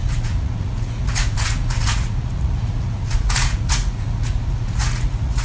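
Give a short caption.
A 3x3 speedcube being turned fast during a timed solve: sharp plastic clicks and clacks of the layers snapping round, in quick irregular clusters. A steady low hum lies underneath.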